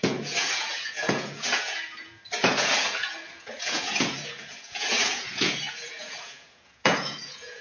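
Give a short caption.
Ceramic floor tiles being broken up and knocked loose with a hammer.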